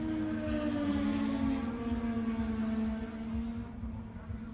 Silverstone Circuit, Towcester, UK - british motorcycle grand prix 2019 ... moto two ... fp1 ...
british motorcycle grand prix 2019 ... moto two ... free practice one ... some commentary ... lavalier mics clipped to bag ... background noise ... disco in the entertainment zone ...